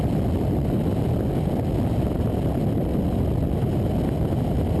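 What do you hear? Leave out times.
Porsche 944 Turbo's turbocharged 2.5-litre four-cylinder engine accelerating hard.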